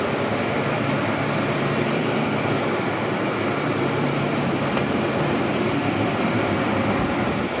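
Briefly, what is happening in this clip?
Electric heater and fans of a bed bug heat-treatment set-up running together: a loud, steady rush of blown air with a low hum underneath.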